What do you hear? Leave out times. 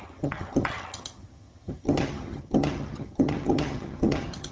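Cinematic tom drum hits from a Backbone drum-resynthesizer patch, played in quick runs with short pauses between, each hit a deep thump with a short decay. The tom layers are auditioned one by one with the Resynth section switched off.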